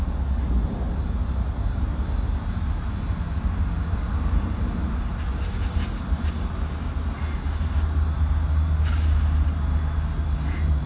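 Steady low rumble of an open-top Lamborghini with the top down, engine and road noise heard through a phone's microphone.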